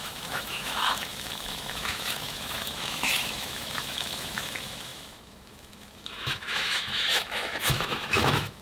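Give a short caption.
Yeast donuts deep-frying in a pan of oil, a steady light sizzle with occasional small taps as chopsticks turn them.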